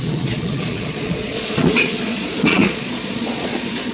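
Ceramic mugs and dishes clinking in a stainless steel sink during hand washing: two clusters of sharp knocks about a second apart near the middle, over a steadily running tap.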